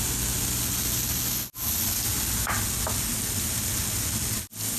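Food sizzling as it fries in oil in a pan, a steady hiss that breaks off briefly twice, with two sharp clicks about two and a half seconds in.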